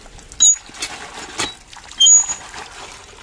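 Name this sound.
hand pump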